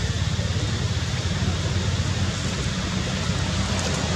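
Steady wind noise on the microphone: a low, fluttering rumble under an even hiss.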